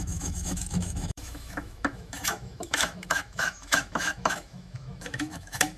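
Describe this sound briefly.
Irregular scraping and rubbing of a metal blade against the old electric planer's dirty metal housing.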